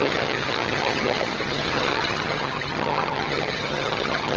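Shallow seawater lapping and washing over a pebbly shoreline, a steady rush of small ripples close by.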